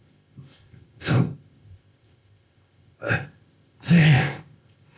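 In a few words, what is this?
breathing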